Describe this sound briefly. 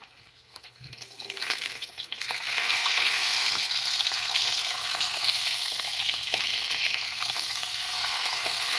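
Chicken pieces frying in hot oil in a wok.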